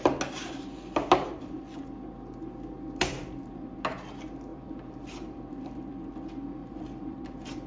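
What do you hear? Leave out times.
Metal spatulas on a stainless steel ice cream cold plate.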